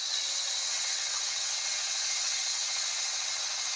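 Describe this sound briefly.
Sawmill band saw ripping a wooden plank lengthwise.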